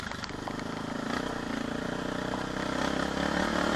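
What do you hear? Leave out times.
CCM 644 R30 supermoto's single-cylinder four-stroke engine running at low revs, its pitch rising and falling as the throttle is opened and eased off.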